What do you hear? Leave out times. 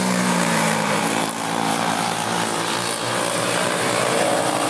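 Several winged champ karts racing on a dirt oval, their engines buzzing and their pitch rising and falling again and again as they come off the turns and pass.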